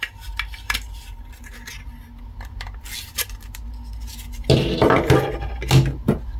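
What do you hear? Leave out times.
Plastic clicks and rustling from a hair clipper's charging cord and stand being handled.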